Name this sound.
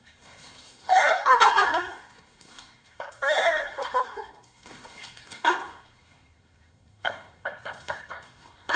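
laughter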